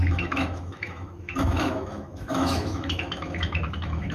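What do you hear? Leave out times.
Java sparrows splashing and fluttering in a cage's water bowl: a patter of small splashes and wing beats that comes and goes in spells, with a low steady hum underneath.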